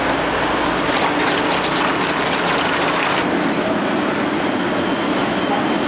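Loud, steady din of construction machinery in a tunnel bore under excavation: engine and mechanical noise, with a shift in its character about halfway through.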